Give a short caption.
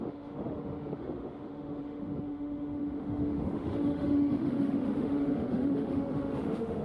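WAP-7 electric locomotive sounding its horn: two long blasts.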